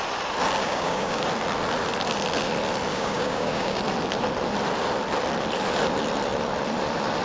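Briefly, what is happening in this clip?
Jigsaw mounted under a table, running steadily as its blade cuts a curve in a thin strip of acrylic.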